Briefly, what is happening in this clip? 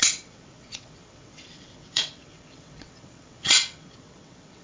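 Cheburkov Tukan titanium frame-lock folding knife on a ball-bearing pivot, flicked open by its pin and closed again by turns.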